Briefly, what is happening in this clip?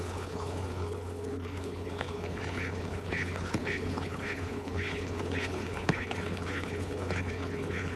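Steady rain with occasional close drops ticking sharply.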